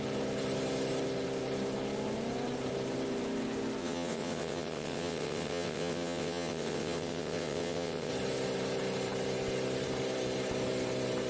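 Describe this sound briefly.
Motorcycle engine running at a steady pitch, heard from a camera mounted on the bike, over a steady hiss.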